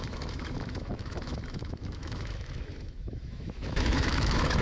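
Mountain bike descending a loose gravel trail: wind buffeting the on-bike camera microphone, with tyres on gravel and the bike rattling. The noise jumps suddenly much louder about four seconds in.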